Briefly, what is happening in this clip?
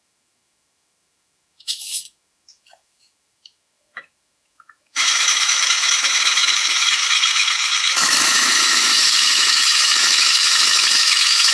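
A few clicks of a plastic drill bit case being opened.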